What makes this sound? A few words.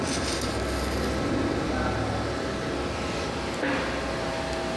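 machine hum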